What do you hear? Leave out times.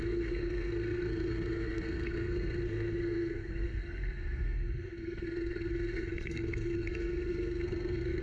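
Motorcycle engine running steadily at a low cruising speed on a rough dirt road, its pitch holding even, with heavy wind rumble on the microphone and a few light knocks from the bumpy track.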